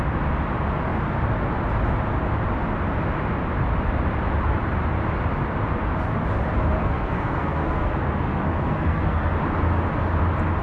Rheinpark Bilk, Düsseldorf, Deutschland - Düsseldorf, Rheinturm, open platform
At the open, outdoor platform of the tower. A more long recording of the dronelike sound of the city traffic. Also some doors banging at the platform entrance.
This recording is part of the exhibition project - sonic states
soundmap nrw - topographic field recordings, social ambiences and art places